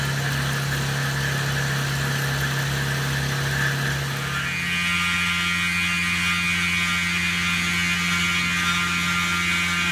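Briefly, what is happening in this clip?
Tormach PCNC 1100 CNC mill cutting aluminium with an end mill: the spindle and cut make a steady, loud machining sound with a high ringing tone.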